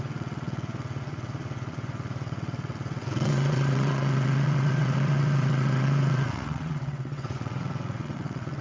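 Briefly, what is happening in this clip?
Troy-Bilt TB30 riding mower's MTD Powermore 382cc single-cylinder engine running steadily on its freshly cleaned carburetor.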